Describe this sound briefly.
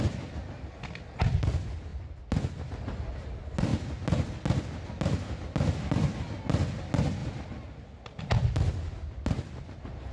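Aerial fireworks shells bursting in quick, irregular succession.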